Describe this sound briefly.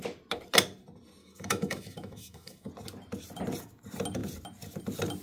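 Plastic cover of a Caleffi magnetic filter being fitted and screwed on by hand: plastic rubbing and clicking on the threads.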